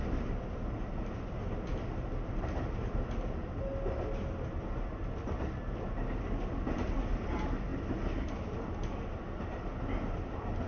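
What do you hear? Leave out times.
A 1964-built ex-Tokyu 7000-series electric railcar (Konan Railway DeHa 7155) running along the line, heard from inside the car. There is a steady low rumble from the wheels and running gear, with clicks as the wheels pass over rail joints.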